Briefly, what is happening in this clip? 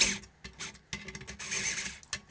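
Cordless drill-driver running in several short bursts, driving fasteners into a metal carrier plate, with clicks and knocks of metal parts being handled.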